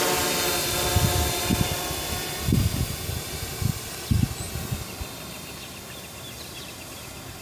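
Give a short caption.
F450 quadcopter's brushless motors and propellers buzzing, a steady whine that fades away as the drone climbs and flies off.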